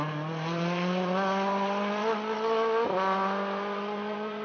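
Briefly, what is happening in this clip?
2014 Citroën C-Elysée WTCC race car's 1.6-litre turbocharged four-cylinder engine running on track.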